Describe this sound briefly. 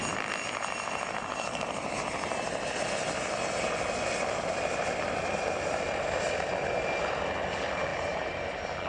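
Mil Mi-2 helicopter in flight: its twin Isotov GTD-350 turboshaft engines whine steadily over the beat of the main rotor blades.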